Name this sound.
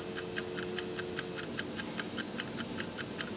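stopwatch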